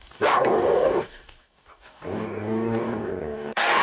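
A loud bark-like call, then a low, steady growl, cut off near the end by a sudden burst of applause.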